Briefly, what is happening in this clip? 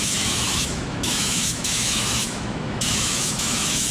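Gravity-feed spray gun hissing as it sprays liquid wrap onto a brake caliper and wheel. The hiss is steady in passes, with several brief breaks where the trigger is let off.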